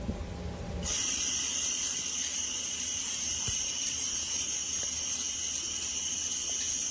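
CNC lathe spinning a steel bar, a steady high-pitched whine that starts abruptly about a second in and holds evenly.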